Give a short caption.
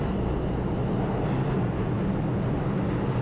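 New York City subway trains in an underground station, running loud and steady throughout. In the first part a train runs along the platform, its wheels clacking rhythmically over the rail joints. After a short lull a 2 train pulls in alongside with a steady rumble and a high, steady whine.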